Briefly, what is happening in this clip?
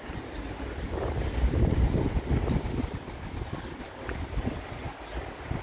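Outdoor town ambience while walking: wind gusting on the microphone in a few swells, with faint bird chirps and a low background of distant traffic.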